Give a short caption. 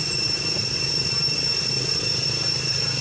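Outdoor ambience.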